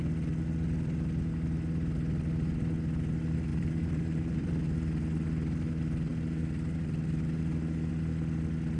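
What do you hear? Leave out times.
Rotax 582 two-stroke engine and two-blade propeller of a Spectrum Beaver ultralight running at steady power while the aircraft rolls along a paved runway at high taxi speed. The engine note holds one even pitch throughout.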